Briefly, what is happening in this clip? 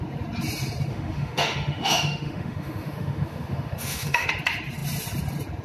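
Steady low machinery hum aboard a ship at sea.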